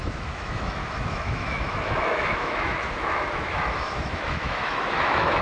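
Boeing 737-800 airliner's CFM56 turbofan engines on the landing rollout just after touchdown: a loud jet roar over a low rumble, the engine noise swelling from about one and a half seconds in as reverse thrust builds.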